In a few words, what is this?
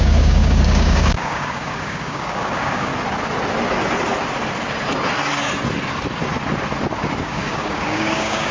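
asphalt paver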